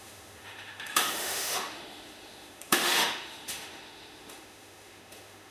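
Steam-generator iron giving two short hisses of steam, each about half a second long, the first about a second in and the second about two and a half seconds in.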